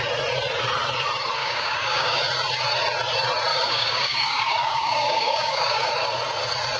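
Jet engines of Dassault Mirage 2000 fighters running at taxi power: a steady rushing noise with a constant whine and a low hum.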